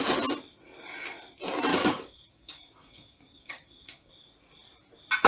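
Instant ramen noodles being slurped, a loud slurp at the start and another about one and a half seconds in, with a few light clicks of chopsticks or utensils in between and a short noisy sound near the end.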